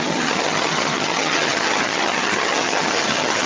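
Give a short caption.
Model train running along its track, heard from a phone riding on the train: a steady rushing rattle of wheels and motor with fine rapid clicks.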